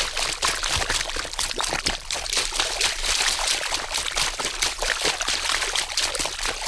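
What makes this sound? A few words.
water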